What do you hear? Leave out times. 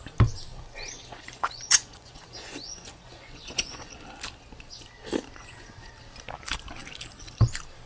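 Close-miked eating of instant noodles: sipping broth, slurping and chewing with wet mouth clicks and smacks, and now and then a sharp clink of the metal spoon or fork against the glass bowl.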